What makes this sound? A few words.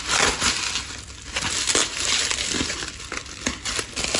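bubble wrap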